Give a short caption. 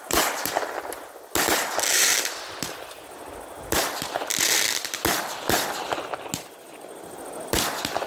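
Roman candles firing shot after shot: a string of sharp pops, irregularly spaced.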